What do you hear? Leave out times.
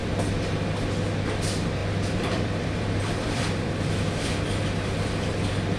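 Steady low machine hum, like a motor or appliance running, with faint scattered clicks and knocks over it.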